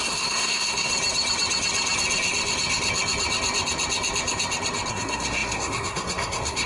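Milling machine end mill cutting a new gear tooth into brazed filler on a cast-iron gear, a steady, fast-pulsing metal-cutting chatter as the gear is fed past the cutter. A rising whine starts right at the end.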